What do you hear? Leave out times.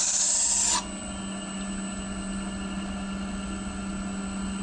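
Electric disc grinder running steadily.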